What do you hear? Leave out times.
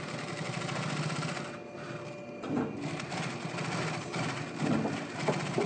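Industrial post-bed sewing machine stitching a leather boot upper in runs of rapid needle strokes.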